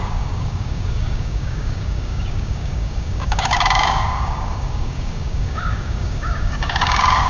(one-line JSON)
{"title": "Grass Lake Sanctuary - Sandhill Cranes", "date": "2010-07-18 03:25:00", "description": "The call of a sandhill crane as it walked with its partner while eating cut grass at Grass Lake Sanctuary.\nWLD, Grass Lake Sanctuary, phonography, birds, sandhill cranes, Tom Mansell", "latitude": "42.24", "longitude": "-84.07", "altitude": "293", "timezone": "America/Detroit"}